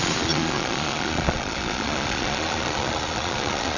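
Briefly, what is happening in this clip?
Motorcycle engine running steadily while riding.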